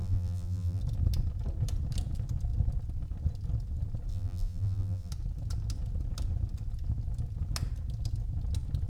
an old iron furnace heating up the room
(Sony PCM D50, Primo EM172)